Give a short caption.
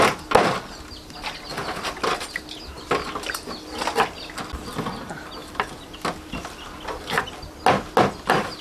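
Knife chopping on a wooden cutting board, irregular sharp taps.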